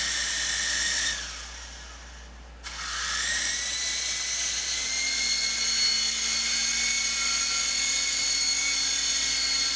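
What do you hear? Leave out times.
Syma S032 toy RC helicopter's electric motor and rotor blades spinning up with a high-pitched whine.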